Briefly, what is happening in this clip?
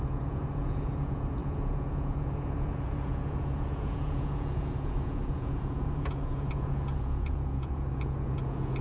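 Car engine under load on a steep uphill climb, heard from inside the cabin with road noise.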